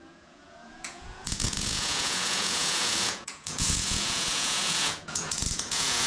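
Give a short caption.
Millermatic 211 MIG welder running .030 wire, laying a series of plug welds through punched holes to join a new steel roof skin.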